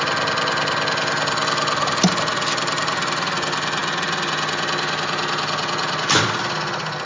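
Electric motor of an Advance orbital riveter running with a steady hum, broken by two sharp knocks, about two and six seconds in. The running sound fades near the end.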